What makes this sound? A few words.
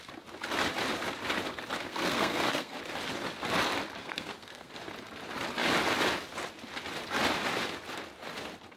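plastic tarp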